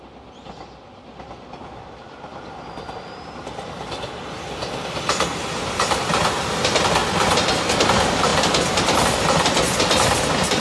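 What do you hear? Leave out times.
An Anpanman-liveried Shiokaze limited express electric train passing.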